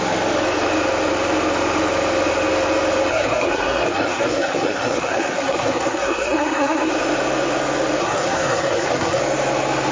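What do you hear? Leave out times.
Cabin sound of a Diamond DA-20 Eclipse's four-cylinder Continental piston engine and propeller in cruise: a loud, steady drone with air rush.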